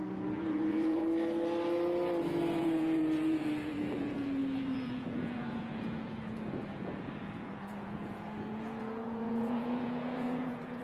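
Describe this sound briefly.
Cars being driven hard on a race circuit.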